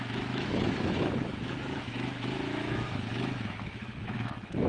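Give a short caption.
ATV engine running at idle, steady.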